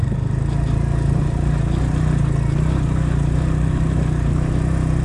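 Motorcycle engine running steadily at an even, low speed while the bike is ridden, heard from the rider's seat.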